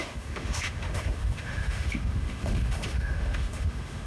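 Wheels of a loaded dolly rolling over a concrete sidewalk under a heavy wooden staircase: a low rumble with scattered knocks and footsteps.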